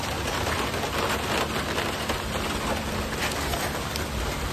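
Rain falling, a steady even hiss with scattered faint drop taps.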